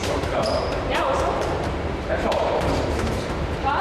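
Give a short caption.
A football being juggled and kicked, with a run of short thuds of the ball on foot and concrete floor, echoing in a bare concrete-walled room.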